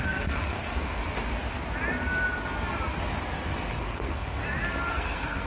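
Three faint animal calls, each under a second long and rising then falling in pitch, over quiet room tone.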